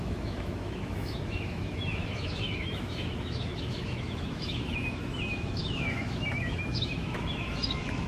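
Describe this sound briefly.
Birds chirping, many short quick calls repeating throughout, over a steady low hum.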